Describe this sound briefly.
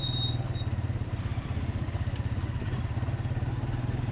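Small motorcycle engine pulling a sidecar, running steadily at low cruising speed.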